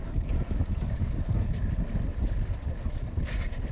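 Wind buffeting the microphone on a small open boat at sea, a steady, fluctuating low rumble, while a pot is hauled up over the side by hand; a brief hissing splash-like noise about three and a half seconds in.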